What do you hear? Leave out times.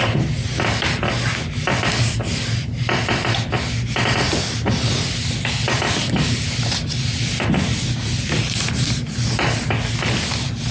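Electric iron and hands sliding over a paper covering sheet, a run of short, irregular dry rubbing and rustling strokes, as the painting is heat-pressed onto silicone mounting film. A faint steady hum sits underneath.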